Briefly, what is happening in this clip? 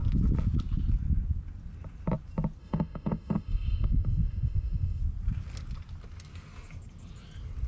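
Low rumbling handling and wind noise on the camera microphone, coming in uneven bursts.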